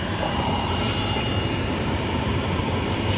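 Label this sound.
engine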